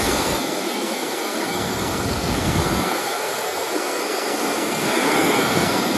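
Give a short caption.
Small surf breaking and washing up a sandy beach.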